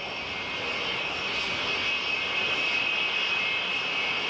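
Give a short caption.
Aermacchi MB-339 jet trainers' turbojet engines whining steadily as the jets taxi at idle power.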